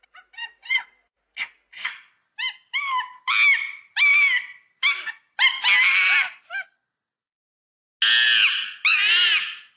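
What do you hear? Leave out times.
Chimpanzee calling: a run of short pitched calls that grow louder and longer.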